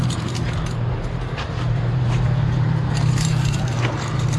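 Climbing gear (cams and carabiners on the harness rack) clinking and jingling at scattered moments as the climber moves, over a steady low drone.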